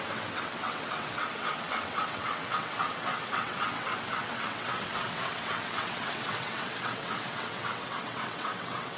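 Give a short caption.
Several model trains running on a model railway layout: a steady rattle of small wheels clicking fast over the track, with the whir of the locomotives' motors.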